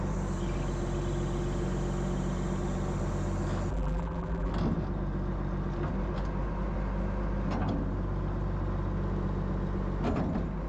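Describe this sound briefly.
John Deere 710D backhoe's diesel engine running steadily while the freshly resealed hoe cylinders are worked, with a few short knocks from the boom.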